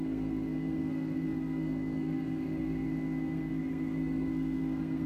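Boeing 737 jet engines and airflow heard inside the passenger cabin in flight: a steady, loud drone with a low hum and a faint thin high whine.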